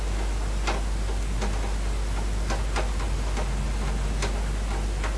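Scattered light clicks, about eight at irregular intervals, from fingers tapping and handling a Xiaomi Redmi Note 2 Prime smartphone, over a steady low hum.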